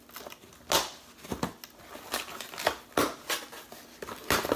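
Hands opening a taped cardboard mailing box: packing tape being picked at and peeled off and the cardboard flap pulled, with several sharp snaps and crackles.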